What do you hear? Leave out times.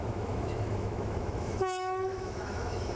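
GEA-class diesel-electric locomotive of the State Railway of Thailand running steadily as it hauls a passenger train slowly past.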